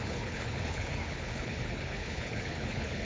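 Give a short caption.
A small boat's motor running steadily under a low rumble of wind and water noise.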